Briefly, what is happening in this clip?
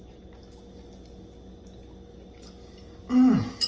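A man eating spaghetti with a fork: a few soft clicks and wet mouth noises.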